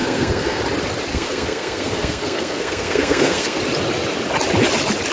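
Rushing, churning water, with a few splashes between about three and four and a half seconds in as a hooked striped bass thrashes at the surface.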